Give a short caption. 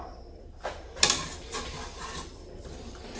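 Cooked rice being scooped out of a pot into a bowl.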